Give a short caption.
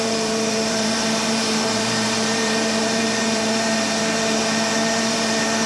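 Jointer and dust collector running.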